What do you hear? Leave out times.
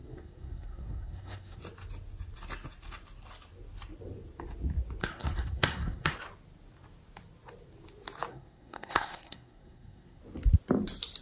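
A plastic stick scraping pressed eyeshadow powder out of the pans of a plastic makeup palette, in irregular short scratching strokes with a few sharp clicks and taps.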